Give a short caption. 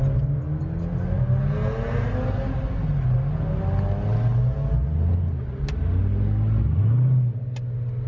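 Mopar muscle car engines revving over a deep idle, the pitch climbing and falling back again and again.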